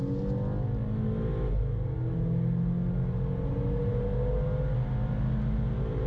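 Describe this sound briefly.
VW Golf V GTI's turbocharged 2.0-litre four-cylinder accelerating at full throttle after a kickdown, heard from inside the cabin.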